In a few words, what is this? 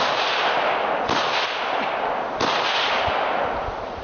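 rifle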